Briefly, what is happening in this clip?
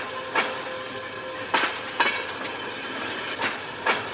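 Rail wheels of a motorised railway handcar clacking over rail joints in a steady rhythm.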